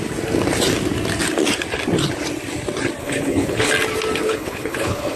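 Speed-skate blades scraping across hard, crunchy rink ice in repeated strokes as a skater pushes along.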